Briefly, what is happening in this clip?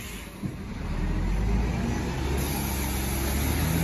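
Rear-loader garbage truck with a Garwood compactor body: several hard knocks as wheelie bins are banged against the hopper and emptied.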